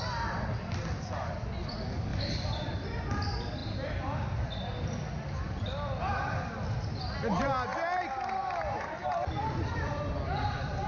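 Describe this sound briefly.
Basketball game on a hardwood gym court: the ball bouncing as players dribble.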